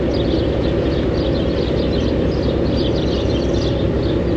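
Heavy diesel engine running steadily with a low, even rumble, while small birds chirp throughout.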